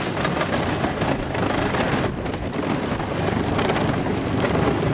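Wooden junior roller coaster train clattering along its track at speed, with wind buffeting the microphone.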